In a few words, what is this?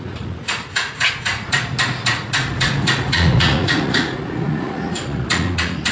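bird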